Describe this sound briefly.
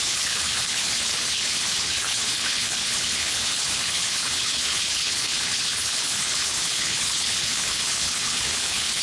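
Chicken drumsticks deep-frying in a wok of hot oil, giving a steady sizzle.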